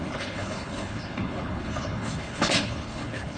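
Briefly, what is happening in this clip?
Sharp metallic clinks of a metal hand tool striking the concrete footing of a fence post.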